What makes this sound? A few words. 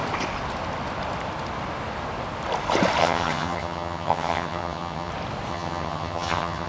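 fish splash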